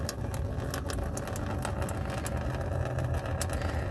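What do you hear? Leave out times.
Wind rumbling steadily across the microphone, over the trickle of dark, flush-thinned engine oil pouring from the oil pan's drain plug into a drain pan, with scattered small ticks.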